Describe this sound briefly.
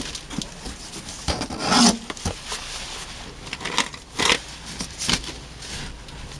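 A cardboard box being unpacked by hand: clear plastic wrapping and tape crinkling and tearing, and cardboard flaps rustling and knocking as they are pulled open. Irregular sharp knocks run throughout.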